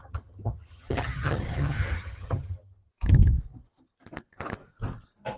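Handling noise against the plastic-wrapped body of an air cooler: scattered clicks, then a stretch of rustling and scraping, one dull thump about three seconds in, and light taps and scrapes near the end.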